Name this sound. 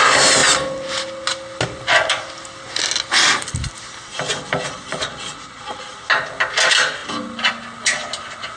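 cordless drill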